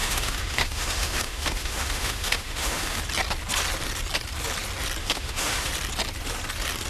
corn, Šturmovci, Slovenia - leftovers
playing with few dry corn stalks - leftovers on the edge of the field
30 September 2012, 16:30